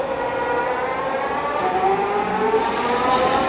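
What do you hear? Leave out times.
SkyTrain trains with a gliding electric motor whine in several tones, plus rail and wheel noise.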